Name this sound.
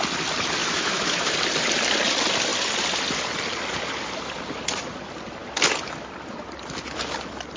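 stream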